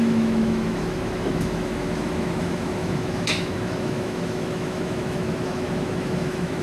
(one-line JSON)
{"title": "Bus, Brussel, Belgium - Bus 33 between Louise and Dansaert", "date": "2022-05-24 08:40:00", "description": "Windows open, air vconditionning in the small electric bus.\nTech Note : Olympus LS5 internal microphones.", "latitude": "50.85", "longitude": "4.35", "altitude": "25", "timezone": "Europe/Brussels"}